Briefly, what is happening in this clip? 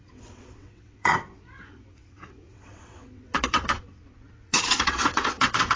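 Ceramic bowl and plate knocking and clinking against the rim of a multicooker's stainless steel bowl as flour and diced butter are tipped in.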